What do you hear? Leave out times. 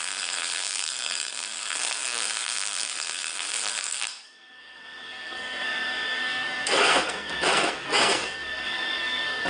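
Steady roar of a blacksmith's forge running.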